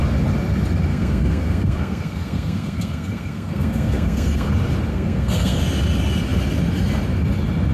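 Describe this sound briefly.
Freight train of enclosed double-deck car-carrier wagons rolling past, a steady low rumble of wheels on rail.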